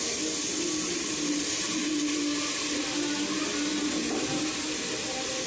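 Washed rice for jeera rice being tipped from a plastic colander into a pressure cooker on a lit gas stove, sizzling with a steady hiss.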